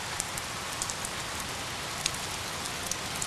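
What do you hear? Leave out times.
Steady rain falling, a continuous hiss with scattered small drop ticks.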